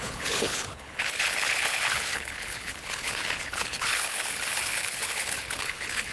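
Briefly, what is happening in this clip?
Water sloshing and trickling.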